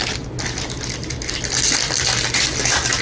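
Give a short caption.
Foil wrappers of baseball card packs crinkling and tearing as they are opened and handled, in irregular bursts of rustle.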